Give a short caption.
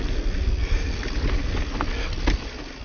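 Intense Recluse mountain bike riding down dirt singletrack: a steady low rumble of wind on the microphone and tyres on dirt, with scattered clicks and rattles from bumps in the trail.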